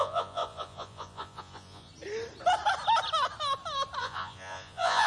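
High-pitched giggling, comic laughter laid over a lion grimacing: a fast run of short falling 'ha' notes, about seven a second, then after a brief gap a denser, chirpier burst of laughter.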